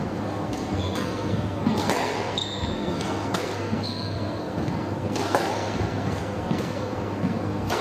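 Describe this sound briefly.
A squash rally.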